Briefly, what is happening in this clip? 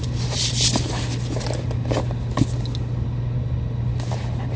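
Stacks of paper comic books being handled and slid against each other and the cardboard box: scattered short rustles and sliding sounds with a few soft taps, over a steady low hum.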